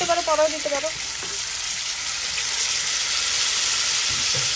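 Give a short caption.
Marinated whole fish frying in butter in a pan, a steady sizzle.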